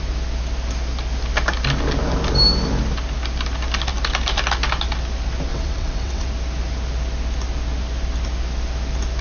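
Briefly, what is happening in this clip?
Typing on a computer keyboard.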